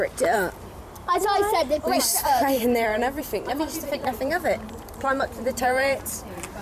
Efford Walk One: About childhood in the fort - About childhood in the fort
Plymouth, UK, 14 September